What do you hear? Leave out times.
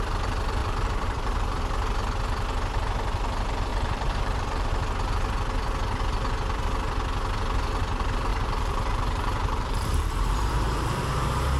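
Scooter riding slowly in heavy city traffic: a steady mix of its own small engine and the diesel engine of a city bus close ahead.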